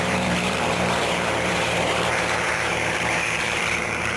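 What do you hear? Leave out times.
A propeller aircraft flying past.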